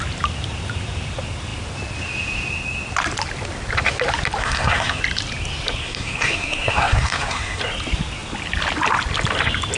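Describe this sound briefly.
Double-bladed kayak paddles dipping and splashing through the water in steady strokes, with a few sharp knocks among the strokes.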